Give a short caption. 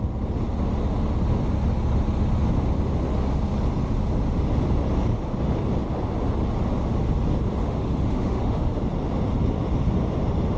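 BMW R1200 GS Adventure's boxer twin engine running steadily while riding, mixed with heavy wind rush on the microphone.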